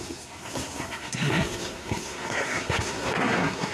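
Footsteps crunching and swishing through dry grass, with a few louder steps later on.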